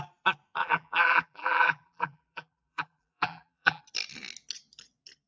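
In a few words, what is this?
laughter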